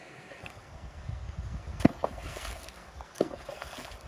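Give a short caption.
Irregular splashes and sloshes of a person wading in shallow river water, stepping and scooping up stones and mud, with occasional sharp knocks, over a steady hiss of water.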